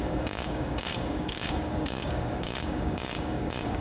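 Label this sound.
ratchet pawl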